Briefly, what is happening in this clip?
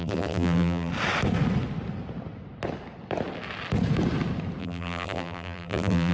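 Aerial fireworks going off across the neighbourhood.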